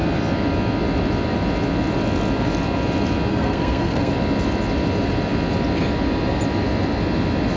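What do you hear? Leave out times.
Jet engines of an Airbus A320-family airliner heard from inside the cabin during the climb after takeoff: a loud, even rush with several steady whining tones over it.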